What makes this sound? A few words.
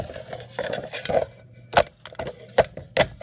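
microwave oven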